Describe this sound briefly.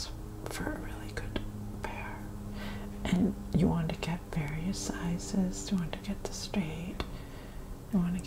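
A woman speaking softly, close to a whisper.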